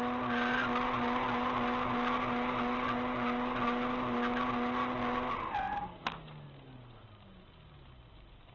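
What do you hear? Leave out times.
Mazda RX-8's two-rotor rotary engine held at steady high revs through a drift, heard from inside the cabin.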